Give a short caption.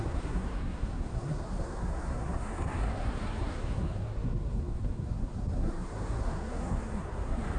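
Surf washing onto a sandy beach in slow, swelling surges, under strong wind rumbling on the microphone.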